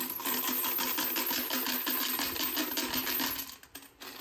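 Coins shaken inside a black plastic jar, rattling in a fast, even rhythm of about seven shakes a second, with a steady tone underneath. The rattling stops about three and a half seconds in.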